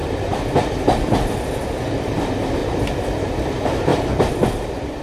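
Passenger train running with a low rumble and wheels clicking over rail joints, a few clacks in pairs, fading out near the end.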